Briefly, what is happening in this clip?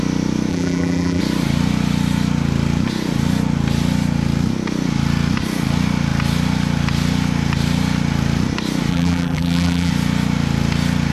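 Pressure washer running steadily, with the hiss of foam spraying from a foam cannon on its gun.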